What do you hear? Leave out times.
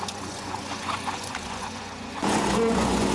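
Argo Avenger 800's twin-cylinder Kohler engine running as the eight-wheeled tracked ATV climbs a steep hill, heard from a distance with a few faint clicks.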